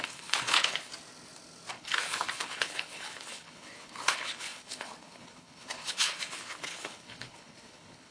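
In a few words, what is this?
paper pages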